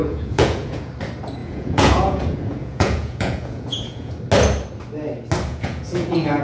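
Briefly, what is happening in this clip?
A football being headed and struck back and forth.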